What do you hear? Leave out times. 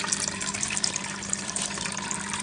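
Water from the tank's filter outlet pouring and splashing steadily into the terrapin tank's water, with a faint steady hum underneath.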